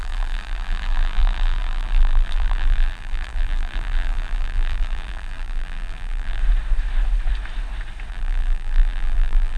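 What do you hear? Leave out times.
Mountain bike rolling fast down a gravel trail: wind buffeting the action camera's microphone.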